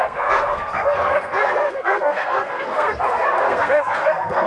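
Many sled dogs barking and yelping at once, a dense, unbroken chorus of overlapping calls.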